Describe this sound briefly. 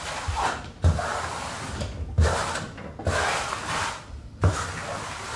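Flat steel trowel sweeping over Kerdi membrane, pressing it into wet thinset on drywall.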